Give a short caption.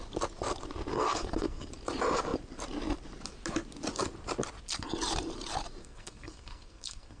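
Frost being chewed, close to the microphone.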